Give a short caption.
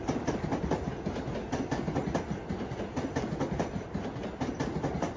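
New York City Subway 7 train of R188 cars passing on the steel elevated structure: dense clatter of wheels on the rails.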